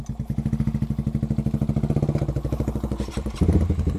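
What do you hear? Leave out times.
150 cc single-cylinder four-stroke motorcycle engines with racing exhausts.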